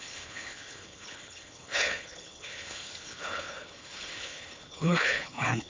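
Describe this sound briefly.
A steady, thin, high insect drone in the background.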